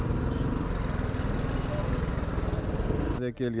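Royal Enfield Standard 350's single-cylinder engine running with a steady, rapid low beat as the motorcycle rides. It cuts off abruptly about three and a half seconds in.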